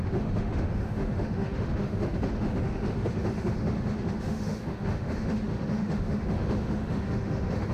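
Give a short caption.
Running noise of an express train's LHB coach at speed: a steady rumble of wheels on rails with clickety-clack over the rail joints and a few sharp clicks.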